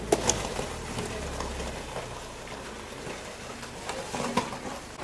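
Steady outdoor background hiss with a few sharp clicks, two close together about half a second in and one about four and a half seconds in.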